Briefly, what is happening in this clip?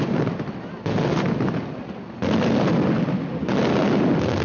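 Aerial firework shells bursting in quick succession, about six sudden bangs, each running on into a long roll of noise.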